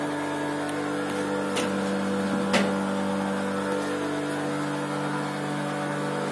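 Vibration motors clamped to a small saucepan braced against the wall, humming steadily and heard through the wall from the neighbouring room as a hard, drill-like drone.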